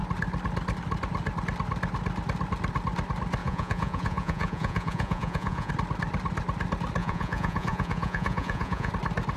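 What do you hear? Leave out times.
Vintage stationary engine running steadily with a rapid, even exhaust beat.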